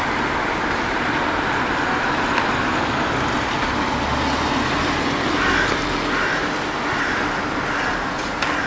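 Steady street background with the rumble of a passing vehicle, which swells about halfway through.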